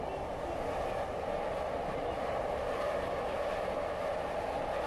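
Running noise heard inside a Tokyo Metro 7000 series train car in motion: a steady rumble of the train on the rails, growing a little louder about one and a half seconds in.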